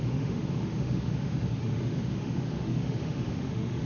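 Steady, loud mechanical running noise, a low rumble with a faint high whine, from a pressing setup of steam iron and suction ironing table while a cotton shirt sleeve is ironed.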